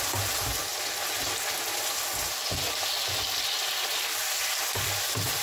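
Oyster mushrooms sizzling in a nonstick frying pan with a steady hiss while a wooden spatula stirs them. Now and then the spatula scrapes and knocks on the pan, and a sharp knock just before the end is the loudest sound.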